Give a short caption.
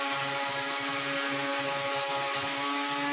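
Electric motor spinning an 8-inch carbon fiber propeller under changing throttle.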